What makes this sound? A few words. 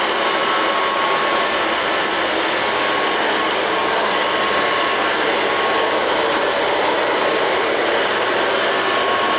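robot vacuum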